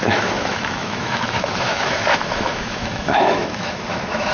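Bannock frying in butter in a pan over a campfire: faint frying and a few small crackles and clicks, with a brief louder rustle about three and a half seconds in.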